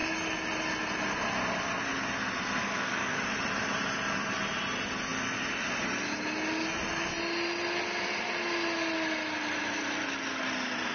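Benchtop table saw's motor and blade running with a steady whine, its pitch slowly falling and rising again twice.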